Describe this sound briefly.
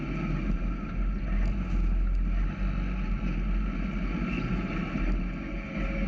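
Sand rail buggy's engine running hard and steady while the buggy drives across sand.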